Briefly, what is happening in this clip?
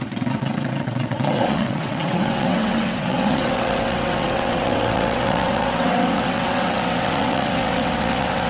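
Yamaha 25D two-cylinder two-stroke outboard engine on a test run after a fuel-system clean-out. It runs steadily at low speed.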